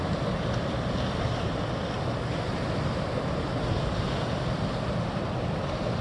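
Steady rushing noise of the Susquehanna pouring through Conowingo Dam's open spillway gates, mixed with wind on the microphone.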